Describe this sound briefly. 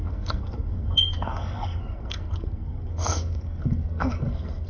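Close-miked chewing and biting of food, with many small crunches and wet clicks.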